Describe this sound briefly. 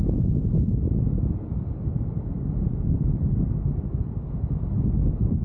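Wind buffeting an outdoor microphone: a steady low rumble that rises and falls in gusts.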